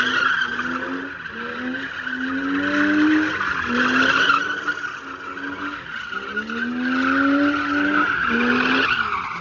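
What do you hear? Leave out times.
A car drifting in tight circles: its engine revs rise and fall over and over while the tyres squeal steadily.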